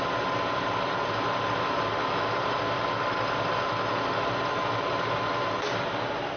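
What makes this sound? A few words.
milling machine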